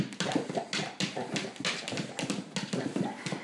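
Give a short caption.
English Springer Spaniel in a severe epileptic seizure: claws and paws clattering fast and irregularly on a wooden floor as its legs paddle.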